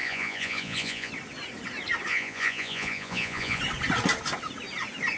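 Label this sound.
chicken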